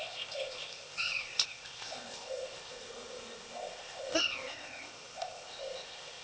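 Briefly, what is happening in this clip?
Mosquitoes whining around the microphone, their thin drone coming and going.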